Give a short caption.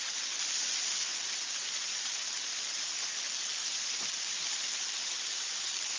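Heavy freezing rain mixed with pea-sized hail falling steadily, a dense even hiss with no breaks.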